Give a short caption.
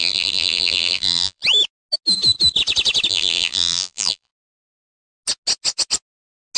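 Male lined seedeater (bigodinho) singing.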